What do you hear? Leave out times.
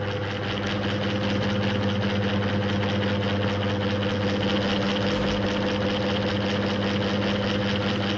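Niga FC05-60 mini ceiling fan running with a steady motor hum and an airy whoosh.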